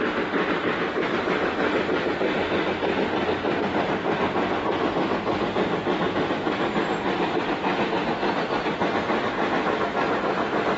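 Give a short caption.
Steam locomotive working a passenger train.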